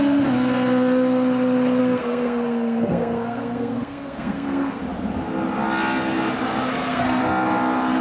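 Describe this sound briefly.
Naturally aspirated engine of an Opel Kadett CQP hillclimb race car running hard at high revs.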